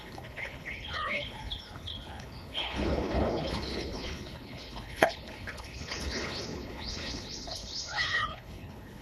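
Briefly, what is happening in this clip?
Cat meowing repeatedly, several drawn-out calls, with small birds chirping in the background. A few light clicks come from a dog licking treats out of a stainless steel bowl.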